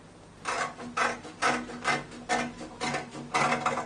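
Dressmaking scissors snipping through fabric: a run of about seven snips, roughly two a second, starting just under a second in.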